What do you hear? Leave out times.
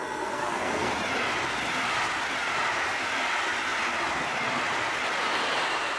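Red double-deck regional passenger train passing the platform on the far track.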